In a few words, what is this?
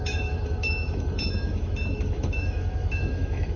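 diesel locomotive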